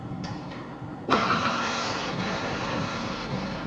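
A machine starts up suddenly about a second in and keeps running with a steady rushing noise and a faint whine, easing off slightly.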